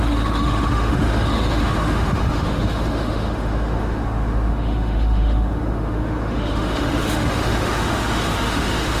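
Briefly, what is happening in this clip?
A steady low vehicle rumble.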